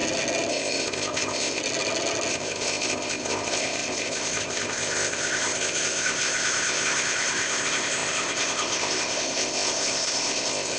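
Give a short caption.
Bandsaw running with its blade cutting through a plywood board, the cutting noise swelling and easing as the board is fed in.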